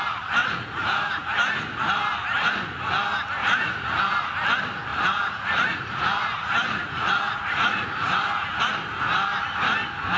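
A large crowd of men chanting zikr together, calling "Allah" over and over in a fast, even rhythm. Each call is a forceful, shout-like stroke, the 'push' of Sufi heart zikr.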